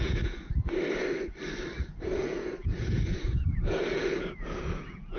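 A man panting hard, with quick, loud breaths in and out about once every three-quarters of a second. He is out of breath from running across a bog.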